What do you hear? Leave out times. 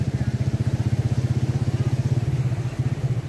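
Motorcycle engine of a tricycle running steadily at low speed with a fast, even putter.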